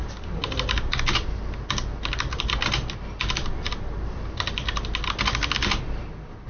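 Typing on a computer keyboard: quick runs of keystrokes in several short bursts, with brief pauses between them.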